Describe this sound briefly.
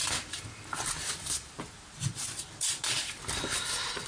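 Large printed paper pattern sheets rustling and crackling in irregular bursts as a thick stack of pages is leafed through by hand.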